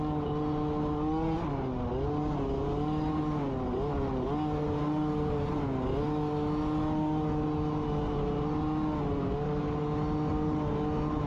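Dirt bike engine running under throttle close to the microphone. Its pitch drops and climbs back a few times as the rider backs off and gets back on the gas, then holds steady for several seconds.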